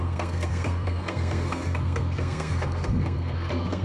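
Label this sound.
bicycle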